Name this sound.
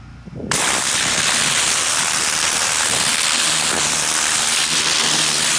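water jet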